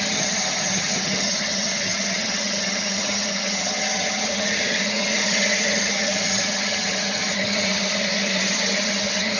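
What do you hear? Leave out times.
Power sander with a foam pad held against a wooden vase spinning on a wood lathe: a steady sanding hiss over the even hum of the running motors.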